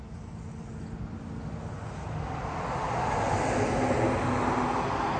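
A vehicle driving past: a rush of road noise that swells to its loudest about four seconds in, then begins to fade.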